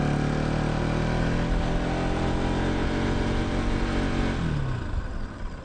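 Motorcycle engine running steadily at high revs, then falling in pitch about five seconds in as the throttle closes, settling to a quieter, pulsing low-speed running.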